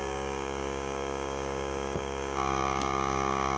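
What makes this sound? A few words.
air compressor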